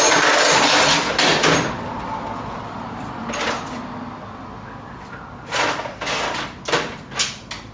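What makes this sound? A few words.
tools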